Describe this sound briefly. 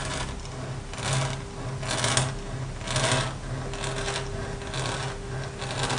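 Steel pointed nib (Hunt 101) scratching across paper as ornamental strokes are drawn.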